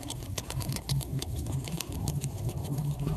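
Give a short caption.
Precision screwdriver turning a small screw into the plastic chassis of an Axial SCX24 crawler, with the parts handled in the hand: a run of small, irregular clicks and ticks over a steady low hum.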